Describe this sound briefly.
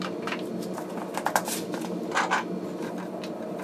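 Scattered light clicks, taps and scratchy scrapes of hand work and tool handling at a workbench, irregular and spread throughout, over a low steady room hum.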